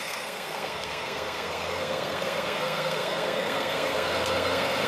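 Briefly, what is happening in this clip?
KiHa 40 series diesel railcar train approaching and passing close by.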